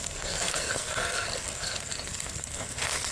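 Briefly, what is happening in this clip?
A few light, separate knocks and rustles of grilled fish being handled and set down in a wicker basket.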